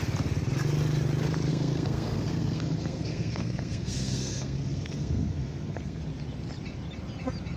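A motor engine running with a low steady drone that grows louder a second or two in and then slowly fades, with a few light knocks.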